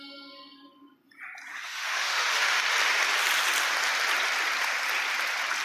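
The choir's last sung note fading away, then a large audience of schoolchildren clapping from about one and a half seconds in, steady and loud to the end.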